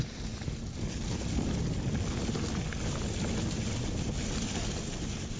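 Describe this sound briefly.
Wind buffeting the camera microphone as a mountain bike rides fast down a dirt trail, with the knobby tyres rolling over dry leaves and the bike rattling: a steady rushing rumble.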